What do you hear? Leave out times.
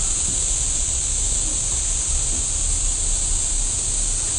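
Steady high-pitched chorus of night insects, an even shrill drone, over a low rumble.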